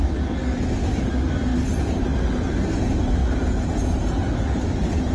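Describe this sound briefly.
Union Pacific mixed freight train's cars rolling steadily past, a continuous rumble and clatter of steel wheels on the rails with a steady low tone running through it.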